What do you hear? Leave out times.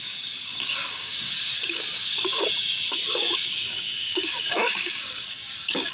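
Boiled lentils sizzling as they are poured into a hot karahi of masala-fried drumsticks.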